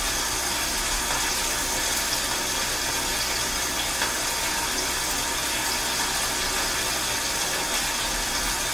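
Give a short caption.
Steady rain falling, an even hiss that runs without breaks or individual drops standing out.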